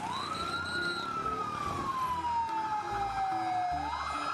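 Fire-engine siren wailing: its pitch sweeps up quickly, falls slowly over about three seconds, then sweeps up again near the end.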